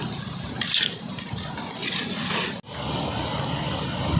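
Insects chirping steadily in the background, with one sharp click about a second in. The sound cuts out for a moment about three seconds in.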